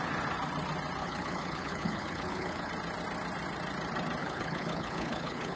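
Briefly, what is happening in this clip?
Ford farm tractor's engine running steadily at idle.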